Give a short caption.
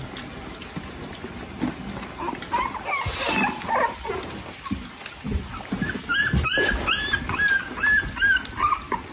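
Three-week-old American Bully puppies whimpering and crying.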